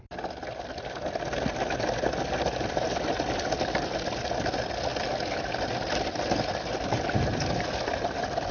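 Spring water spouting from a gap in a stone wall and splashing onto the rocks below, a steady rushing that begins suddenly about half a second in.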